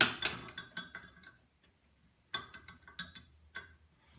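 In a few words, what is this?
wrench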